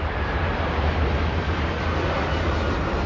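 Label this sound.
jet aircraft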